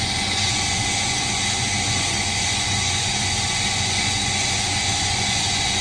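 Steady low hum and hiss of background noise, unchanging throughout, with no distinct sounds.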